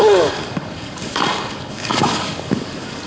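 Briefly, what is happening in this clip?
Tennis balls struck by rackets in a rally on a grass court.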